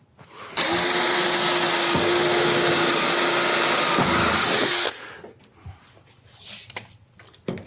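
Cordless drill running steadily for about four seconds, drilling a rivet hole through the steel ridge flashing into the Z-closure beneath. It starts about half a second in and stops suddenly.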